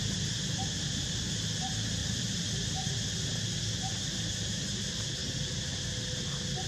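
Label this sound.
insect chorus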